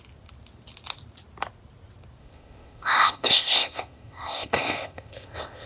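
A girl whispering to herself in two short breathy stretches about two and a half and four and a half seconds in, with a few faint clicks before.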